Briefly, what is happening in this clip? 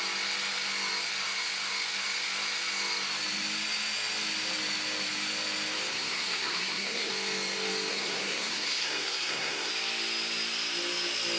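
Corded Harbor Freight variable-speed drum sander running steadily against a steel panel, taking old paint down to bare metal, with a constant high motor whine.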